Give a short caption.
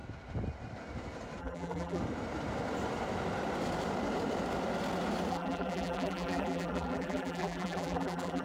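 R68 subway train passing through the station at speed, its wheels clattering over the rail joints.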